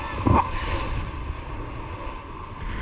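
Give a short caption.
Wind buffeting the microphone of a body-mounted camera.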